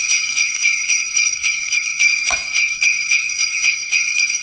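Sleigh bells jingling in a steady rhythmic shake, about four shakes a second, with one heavier hit about two and a half seconds in.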